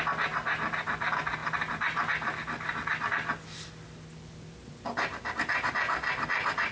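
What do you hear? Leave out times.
Scratch-off lottery ticket being scratched, the coating rubbed away in quick rasping strokes.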